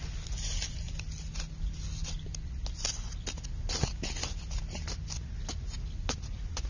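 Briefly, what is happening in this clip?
A hand digging tool chopping and scraping into dry, crumbly soil, digging a small pit. A quick, irregular run of scrapes and strikes.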